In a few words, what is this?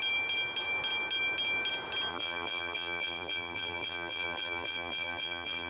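crossing bell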